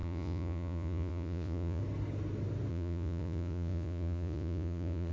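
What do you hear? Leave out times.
Steady running rumble and low hum inside a moving MTR K-Train electric multiple-unit car. It stays even throughout.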